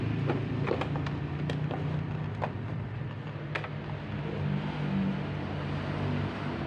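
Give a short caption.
Hands handling a small plastic radio, seating batteries in its compartment and setting multimeter probes.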